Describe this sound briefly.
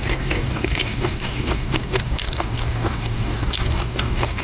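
Close-up mouth sounds of eating: irregular sharp clicks and smacks of chewing, at times in quick clusters. Behind them runs a steady high-pitched chirring.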